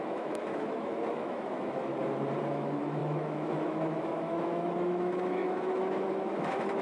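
Ride noise inside a Škoda 14Tr17/6M trolleybus, its electric traction drive whining and rising slowly in pitch as the trolleybus gathers speed, with one sharp knock about six and a half seconds in.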